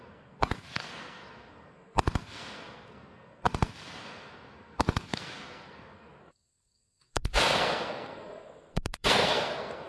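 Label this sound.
machine gun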